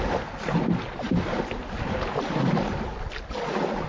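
Canoe paddle strokes in flowing river water, several short splashes over the steady rush of the current as the canoe ferries across toward an eddy.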